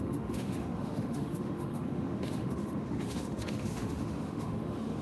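Light, irregular splashing and dripping as handfuls of groundbait are scattered into shallow water around a wading angler, over a steady low background rush.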